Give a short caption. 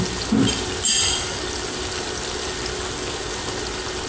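Kakrol (spiny gourd) halves and potato sticks shallow-frying in hot oil, a steady soft sizzle with small crackles.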